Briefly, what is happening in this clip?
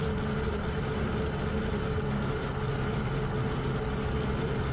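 Shay geared steam locomotive SL-31 running, its bevel gears and running gear clattering, with three steady steam-whistle blasts.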